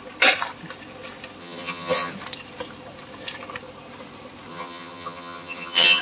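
Sharp clinks of cookware, two about half a second apart at the start and two more near the end. In between, a pot of nilaga (beef bone soup) simmers with faint ticking and bubbling.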